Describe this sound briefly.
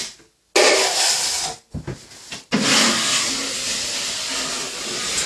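A 12-inch flat drywall knife scraping thinned joint compound across a textured drywall wall in several long strokes, each starting abruptly, with short silent gaps between them.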